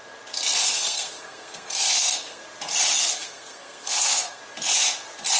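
Tape runner laying double-sided adhesive on paper: about six short rasping strokes, each under half a second, as it is drawn along the edges.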